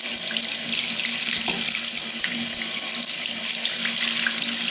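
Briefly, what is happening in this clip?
Tap water running from a chrome spray head into a sink, with a steady splashing hiss as it pours over a bar of soap held in a wet hand.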